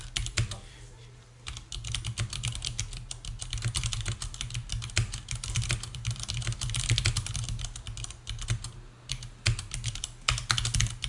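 Typing on a computer keyboard: rapid, uneven runs of key clicks that go on without a break of more than a moment.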